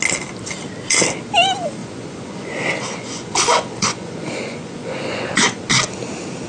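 A baby's short breathy huffs of laughter, about six sharp bursts spread out, with a brief warbling coo about one and a half seconds in.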